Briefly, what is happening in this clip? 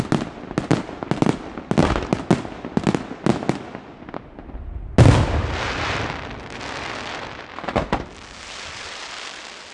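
Fireworks display: aerial shells bursting in quick succession, many sharp bangs over a constant crackle.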